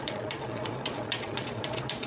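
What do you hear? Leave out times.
Wooden stirring stick clicking and scraping against the inside of a clear plastic cup of thinned tung oil in short, irregular ticks, over a steady low hum.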